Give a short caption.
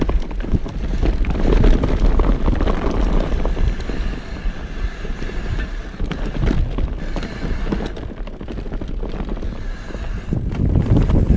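Mountain bike rolling down a rough, rutted dirt track: continuous tyre-on-ground noise with scattered knocks and rattles from the bike.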